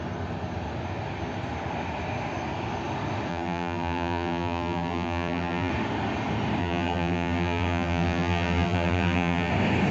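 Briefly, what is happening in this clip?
Twin jet engines of an Airbus A320-family airliner running at taxi power, a steady whine and rumble.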